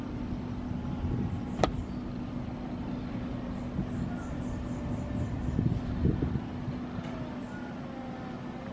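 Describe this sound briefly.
BMW 120i convertible (E88) electro-hydraulic soft-top folding.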